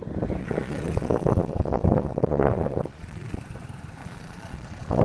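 Wind buffeting the microphone in uneven gusts. It eases to a lull about three seconds in and gusts again near the end.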